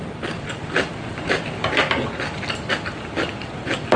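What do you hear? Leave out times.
Eating at the table: chopsticks clicking and tapping against a small ceramic bowl, with chewing. It is a steady run of short clicks.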